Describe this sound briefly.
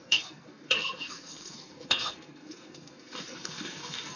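Spatula knocking and scraping against a wok, in irregular clusters, as spinach and onion leeks are stir-fried. Sizzling from the pan swells in between.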